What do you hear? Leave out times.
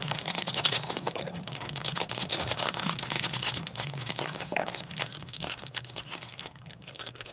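Close-up crinkling and rustling of a clear plastic packaging sleeve as an Apple Pencil cover is drawn out of it. Scattered light taps and clicks of things set down on the desk come through, over a low steady hum.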